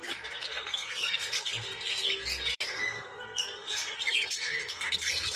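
Caged budgerigars chattering with many quick, busy chirps and squawks, the sound cutting out for an instant about two and a half seconds in.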